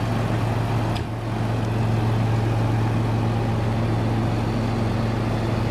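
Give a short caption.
John Deere 8320R tractor's 9.0 L six-cylinder diesel engine running steadily with a constant low hum.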